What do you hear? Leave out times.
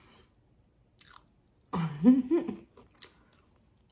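Chewing and biting into fried, battered lobster tail meat, with a few crisp crunches and soft mouth clicks.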